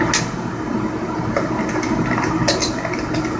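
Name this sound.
ultrasound console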